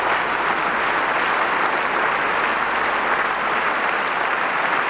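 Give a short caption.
Steady applause from a large concert audience.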